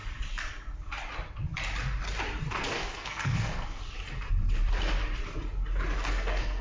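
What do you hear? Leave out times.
Papers rustling and being shuffled on a table.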